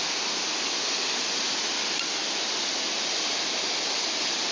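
Steady hiss of ocean surf breaking on the beach, with one sharp click about two seconds in.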